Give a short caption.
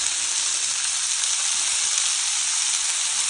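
Chopped vegetables sizzling steadily in olive oil in a nonstick frying pan. A spatula scrapes and turns them now and then.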